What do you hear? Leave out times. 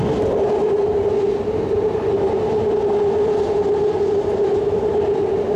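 Inside a BART train car while it runs: the steady rumble and rush of the train on the rails, topped by a droning whine.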